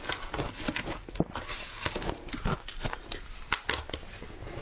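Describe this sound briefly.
Shaved ice crunched and chewed in the mouth: a dense, continuous crackling crunch.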